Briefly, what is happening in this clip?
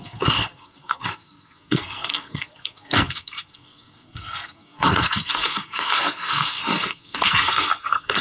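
Raw fish being handled and moved about by hand in a plastic basin during salting: irregular knocks and soft wet slaps.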